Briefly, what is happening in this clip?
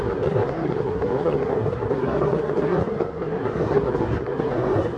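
Steady, loud din of a large crowd: many voices blended into one continuous noise, with no single voice standing out.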